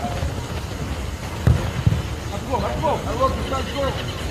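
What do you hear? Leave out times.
A football being kicked during play: about half a dozen sharp thuds at irregular intervals.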